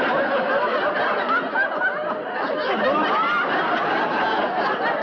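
Sitcom audience laughter: many people laughing at once, without a break.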